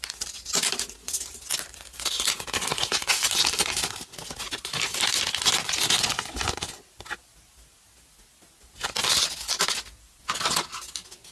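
Close-up handling of a Kinder Joy toy capsule and its folded paper leaflet: paper crinkling and rustling, mixed with small plastic clicks and taps, in uneven spells with a quiet gap of a second or two about two thirds of the way through.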